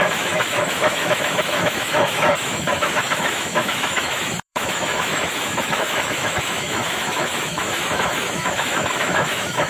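Chenda melam: many chenda drums beaten with sticks together with clashing ilathalam cymbals, a dense, loud, continuous mass of strokes. The sound cuts out for an instant about four and a half seconds in.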